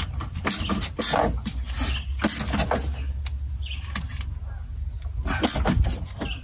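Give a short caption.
Hand ratchet clicking in short, irregular runs of strokes, tightening the nut on the fluid line fitting of a newly fitted clutch master cylinder.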